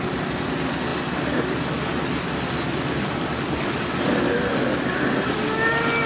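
Canal tour boat under way: steady engine and water noise with some wind on the microphone.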